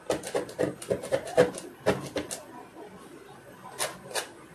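A steel blade scraping across freshly reflowed solder balls on a reballing stencil to level them, in a quick run of short scrapes and clicks over the first two and a half seconds, then two more strokes about four seconds in.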